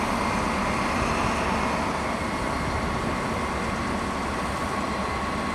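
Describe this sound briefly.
Two BB 67400 diesel locomotives working in multiple, their engines running as they haul a train of coaches slowly past, with a steady whine over the deep rumble.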